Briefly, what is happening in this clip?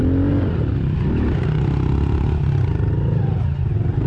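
Honda CRF110 pit bike's small single-cylinder four-stroke engine, heard from on board, revving up and backing off over and over as it is ridden round a dirt track.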